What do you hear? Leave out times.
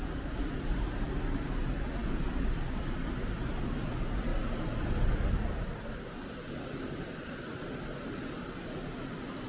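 Steady rushing of a shallow mountain stream flowing over rocks.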